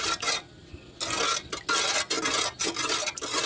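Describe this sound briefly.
A metal spoon stirring coconut milk in a stainless steel bowl, scraping the sides and bottom steadily to dissolve sugar and salt, with several short pauses.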